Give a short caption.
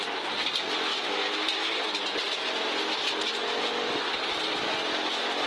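Audi Quattro Group B's turbocharged five-cylinder engine heard from inside the cabin at speed, its pitch rising and falling repeatedly, over a steady hiss of tyres on gravel with scattered sharp ticks of stones striking the underside.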